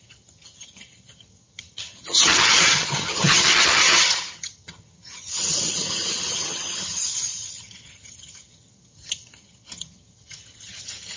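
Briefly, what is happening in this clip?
Squeezing sounds from a latex balloon and a plastic piping bag emptied over a glass bowl of slime glue.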